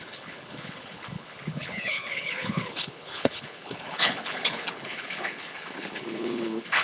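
A cat meows once about one and a half seconds in, a short wavering call, with scattered faint knocks and clicks after it.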